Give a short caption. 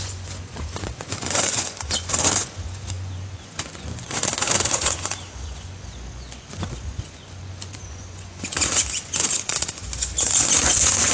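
A curió's wings fluttering and beating against the bars of a trap cage, in irregular bursts.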